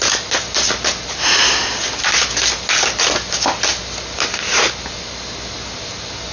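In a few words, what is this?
playing cards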